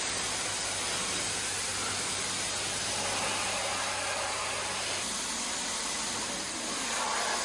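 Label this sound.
pressure washer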